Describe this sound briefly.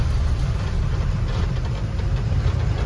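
Heavy truck's diesel engine running and road rumble heard from inside the cab, driving over a rough, potholed dirt road.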